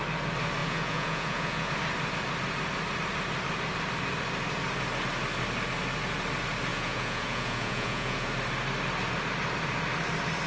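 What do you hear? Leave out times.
Truck-mounted crane's engine running steadily as it works the boom setting roof trusses, a constant low drone.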